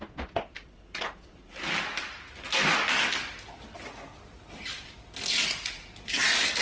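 A few light clicks and knocks, then repeated rustling and crinkling of clear protective plastic film being peeled off a new stainless-steel fridge's doors, in several bursts of a second or two.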